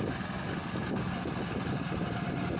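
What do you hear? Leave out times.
Motor vehicle travelling along a road, its engine running steadily under a rough rumble that swells and eases.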